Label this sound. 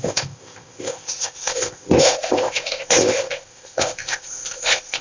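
handling noise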